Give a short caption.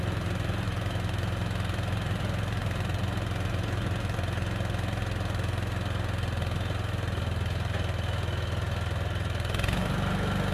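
Gasoline engine of a Harbor Freight Central Machinery bandsaw mill running steadily.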